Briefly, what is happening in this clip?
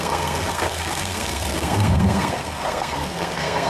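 Firewood being stacked on glowing embers under a steel cauldron.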